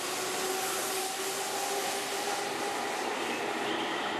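Keihan 6000-series electric commuter train pulling out along the platform. Its cars pass close by with a steady loud rush of wheel and running noise and a faint motor whine.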